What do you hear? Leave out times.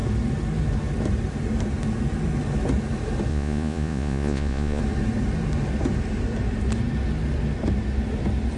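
A car's engine running and a steady low road rumble, heard from inside the cabin while driving.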